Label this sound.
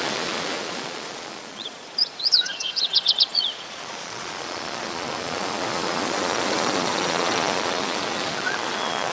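ocean waves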